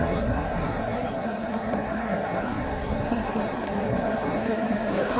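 Jubilee-class three-cylinder steam locomotive working hard up a gradient with a train, its exhaust beating in a dense rumble. It grows a little louder as it approaches.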